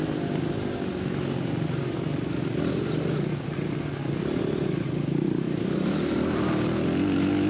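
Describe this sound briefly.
A 100cc dirt bike's engine running under way on a trail, heard from the rider's seat, its revs climbing and dropping repeatedly with throttle and gear changes.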